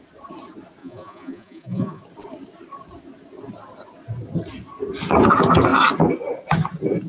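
Computer keyboard being typed on: a run of light, sharp key clicks, a few a second, as a word is entered letter by letter. About five seconds in comes a louder, noisier sound lasting about a second.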